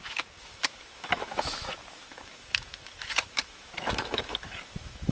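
Hands loading a black long gun: a few separate sharp metallic clicks from the action, with dry leaves rustling underfoot around the middle.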